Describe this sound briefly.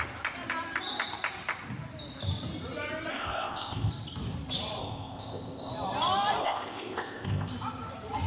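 Handball bouncing and being dribbled on a wooden sports-hall floor, a series of sharp echoing knocks, among players' and spectators' calls.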